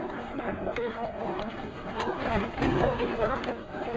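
Background chatter: several people talking at once in a room, overlapping voices with no single clear speaker, with a few light knocks and rustles among them.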